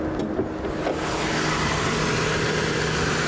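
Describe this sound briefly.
A car engine running steadily.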